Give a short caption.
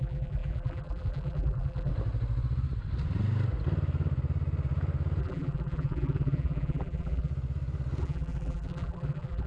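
Honda CB500X's parallel-twin engine pulling the bike over a loose dirt track.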